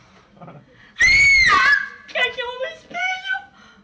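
A woman's loud, high-pitched scream about a second in, lasting under a second, followed by shorter, lower vocal cries.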